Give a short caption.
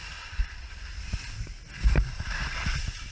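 Alpine skis scraping and swishing through soft, chopped-up spring snow during a descent, building as speed picks up, with low rumbling thumps of wind buffeting the microphone.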